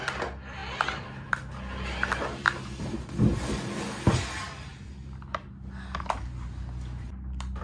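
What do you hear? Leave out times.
Toy remote-control pickup truck driving on a tile floor: its small electric motor whirs, rising and falling, while the plastic body and wheels clatter.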